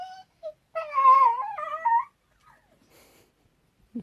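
Staffordshire bull terrier whining in high, wavering cries: a short whine at the start, then a longer one lasting about a second and a half. The dog is worked up by dogs on the television.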